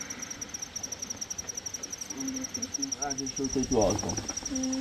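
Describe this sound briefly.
Steady, high-pitched insect trill with a fast, even pulse, with faint voices now and then.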